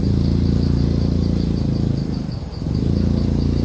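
Crickets chirping in a steady pulse, about five chirps a second, over a low steady engine hum that dips briefly about two and a half seconds in.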